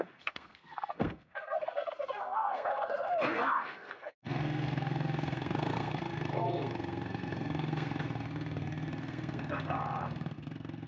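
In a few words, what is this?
dirt bike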